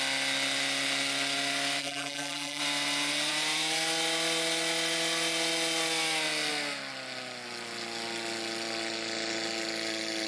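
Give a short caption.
Portable fire pump's petrol engine running flat out, driving water through the hose lines to the nozzles.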